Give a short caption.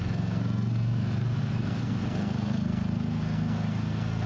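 Mutt DRK-01 250's liquid-cooled single-cylinder engine idling steadily at a standstill, with its radiator cooling fan running hard as the engine heats up.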